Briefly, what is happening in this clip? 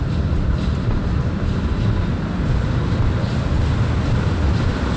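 Steady city-street ambience in rain: a low, fluttering rumble of wind on the microphone under an even hiss.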